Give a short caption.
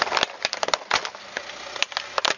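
A car runs at low speed while its tyre rolls over plastic toys, crushing them in several bursts of sharp cracking and crunching.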